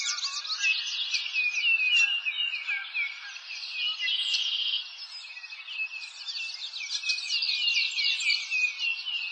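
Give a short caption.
A dense chorus of birds chirping and singing over one another, many short quick phrases at once, over a faint background hiss.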